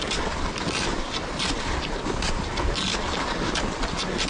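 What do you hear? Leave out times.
Cross-country skis and poles working over groomed snow.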